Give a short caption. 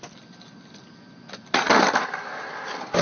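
Skateboard being ridden and used for tricks: repeated sharp clacks of the board popping and landing, with wheels rolling on pavement between them.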